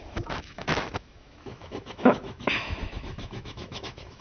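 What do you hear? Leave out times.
Coloured pencil scratching across paper in quick, repeated back-and-forth shading strokes.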